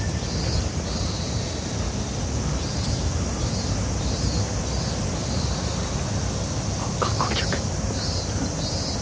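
Insects calling in a high, pulsing rhythm of about two pulses a second over a steady low rumble of outdoor noise.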